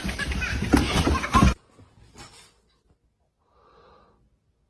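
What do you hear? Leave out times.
A baby laughing hard in rapid, repeated bursts.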